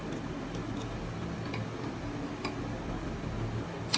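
Scattered small clicks and ticks of hands fitting parts onto a metal scissor-arm microphone stand, with one sharper click about four seconds in, over a steady low hum.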